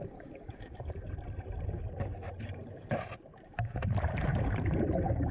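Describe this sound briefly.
Underwater sound of a scuba diver: rumbling exhaled bubbles from the regulator.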